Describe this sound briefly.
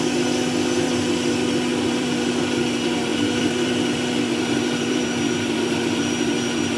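Countertop blender running steadily with a constant motor hum, pureeing asparagus and potato soup.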